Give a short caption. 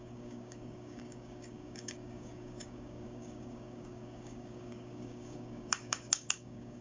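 Small plastic clicks from handling a miniature pink plastic doll backpack.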